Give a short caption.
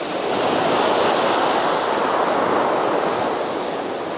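Small ocean waves breaking and washing up a sand beach.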